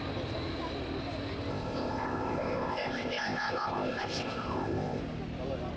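Twin radial engines of a Beech C-45 Expeditor in flight, a steady low drone. Spectators talk close by, loudest around the middle.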